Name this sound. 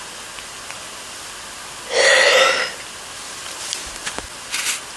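sneeze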